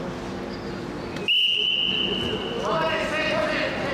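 Referee's whistle blown once, a sudden long high blast starting about one and a half seconds in and holding for about a second and a half while dropping slightly in pitch, the signal that restarts the wrestling bout. Raised voices follow near the end.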